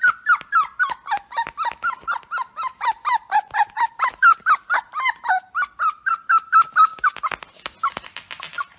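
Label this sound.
puppy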